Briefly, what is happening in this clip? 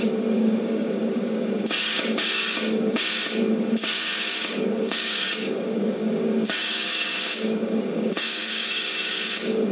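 AC TIG welding arc on a cast aluminium wheel, running at about 150 amps: a steady electrical buzz with a harsh crackling hiss that cuts in and out in bursts.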